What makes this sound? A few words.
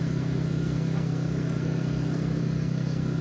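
mechanical hum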